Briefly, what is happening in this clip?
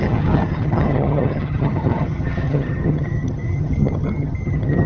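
Wind rushing over an action camera's microphone on a selfie stick, held in the open air of a paraglider in flight; a loud, steady low rumble that gusts up and down with occasional sharper buffets.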